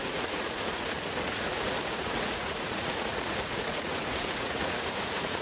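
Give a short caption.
Heavy rain pouring down steadily, an even, dense hiss with no letup.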